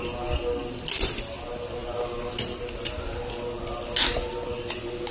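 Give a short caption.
Handling of a cardboard phone box: scattered light clicks and rustles as the box is turned and worked open by hand.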